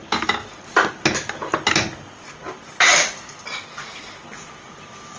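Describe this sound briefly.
Wooden spoon stirring thick lentil porridge in a stainless steel pot, knocking and scraping against the pot's side in a run of irregular clacks.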